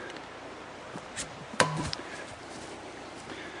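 A thrown axe striking a tree trunk: one sharp thwack about two seconds in, with a short ring after it and a lighter tick just before.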